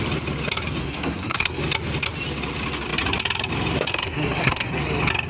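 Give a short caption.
Sonalika diesel tractor engine running with its exhaust silencer removed, open-pipe exhaust loud and rapidly pulsing.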